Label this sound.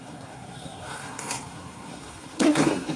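pan lid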